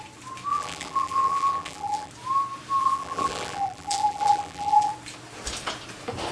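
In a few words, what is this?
whistling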